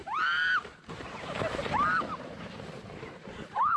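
Plastic sled sliding down packed snow, a steady rushing hiss, with a girl's high-pitched shriek about half a second in and shorter yelps in the middle and near the end.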